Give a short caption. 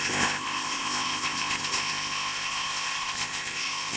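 Small handheld rotary tool running steadily while held against the workpiece.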